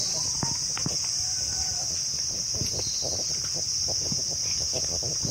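A steady, high-pitched insect drone runs throughout, with two sharp clicks about half a second in and faint low scuffing and rustling underneath.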